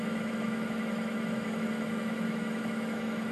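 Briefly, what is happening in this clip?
IBM PC AT (5170) running: the steady whir and hum of its cooling fan and spinning Seagate ST-4038 MFM hard drive, with no change in pitch or level.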